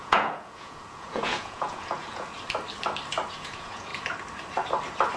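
A utensil stirring thick mayonnaise and rice vinegar in a ceramic bowl: irregular wet squelches and light clicks against the bowl.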